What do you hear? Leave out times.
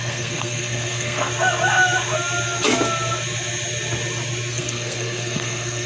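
Wooden spoon stirring a thick cream sauce in a nonstick pan over a steady low hum.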